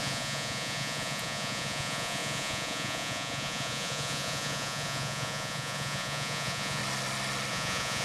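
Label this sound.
tractor engine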